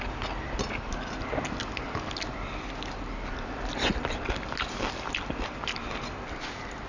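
Close-up eating sounds: chewing and biting mouthfuls of rice and curry eaten by hand, with small sharp wet clicks and smacks. Most of them come in a cluster a little past the middle.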